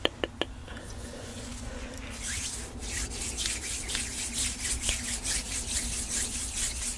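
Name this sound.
hand rubbing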